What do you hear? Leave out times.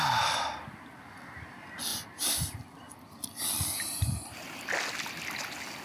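A swimmer's sharp breaths and gasps at water level, with water sloshing and splashing in short bursts close around the camera.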